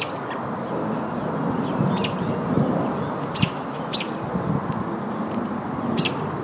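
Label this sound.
robin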